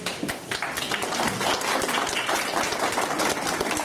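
A small audience applauding: many people clapping hands together in a dense, irregular patter of claps.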